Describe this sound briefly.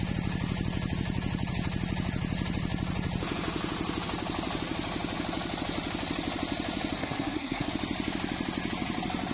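Homemade engine-driven circular sawmill running steadily, its large blade ripping through a mahogany log.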